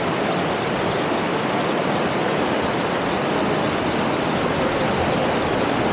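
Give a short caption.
Steady rushing of river water, an even hiss with no breaks.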